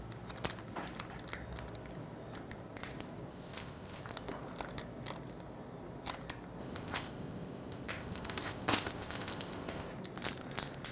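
Adhesive pull tab under a realme 7i's battery being slowly peeled up and stretched, giving faint, irregular crackles and small clicks, with a louder crack about eight and a half seconds in.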